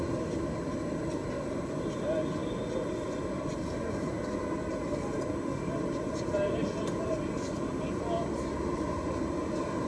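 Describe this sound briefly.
Steady, muffled low rumble of courtside background noise with indistinct voices.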